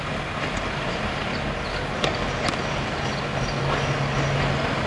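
Electric locomotive hauling a coal train as it approaches: a steady rumble with a low hum that grows louder. Two sharp clicks sound a little over two seconds in.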